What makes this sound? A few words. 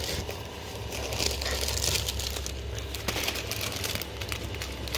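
crisp bag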